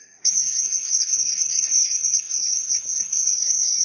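Gauge 1 live-steam model locomotive venting steam: a loud hiss with a high, wavering squeal. It cuts off sharply right at the start, comes back about half a second in, and runs on steadily.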